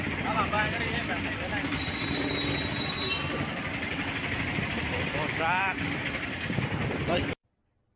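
Engine and road noise of a small truck moving through busy street traffic, heard from its open cargo bed, with brief shouts from a man's voice. The sound cuts off abruptly shortly before the end.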